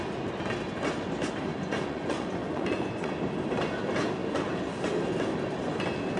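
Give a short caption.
Loaded freight train of tank cars rolling past, steel wheels clicking over the rail joints under a steady rumble.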